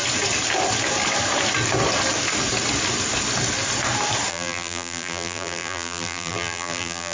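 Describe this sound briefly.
Vegetables frying in a pan of hot oil on a gas stove.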